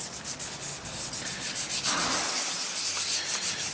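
Hands rubbing and smoothing a spray-glued paper template down onto a plastic blank: a run of quick brushing strokes, then heavier rubbing from about halfway.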